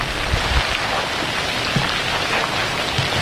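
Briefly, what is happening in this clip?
Wind buffeting the microphone in uneven low gusts, over a steady rain-like hiss with many faint crackles.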